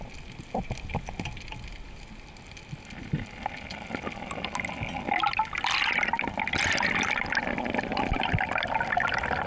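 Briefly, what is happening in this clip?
Underwater water noise at a diver's camera.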